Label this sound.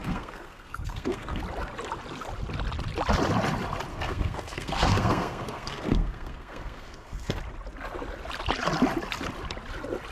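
kayak paddle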